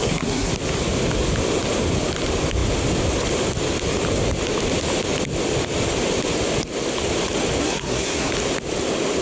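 Fast-flowing floodwater rushing and churning through a spillway, with wind buffeting the microphone in a deep rumble. Scattered light ticks run through it.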